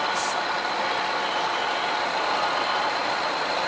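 Kirovets K-700A articulated four-wheel-drive tractor's V8 diesel engine running steadily under load while it pulls a tractor-pulling sled.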